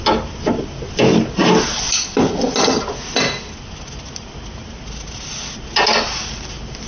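Metal hand tools (pincers, then an open-end spanner) working the nut on a treadle sewing machine pedal's pivot, tightening it down on the newly fitted bearing: a run of about eight short strokes of metal grating on metal in the first three and a half seconds, then one more about six seconds in.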